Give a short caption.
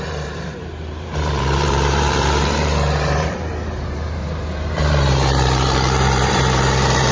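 Two John Deere tractors' diesel engines running hard under load, chained together pulling against each other, a steady low drone.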